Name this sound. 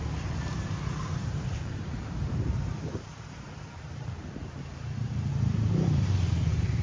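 engine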